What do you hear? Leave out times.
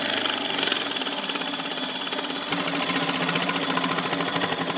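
Restored bench jig saw (scroll saw) machine running, its blade driven up and down with a steady mechanical sound.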